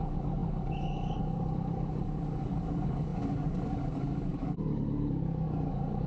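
Kawasaki Z900's inline-four engine running steadily at low speed, with no revving.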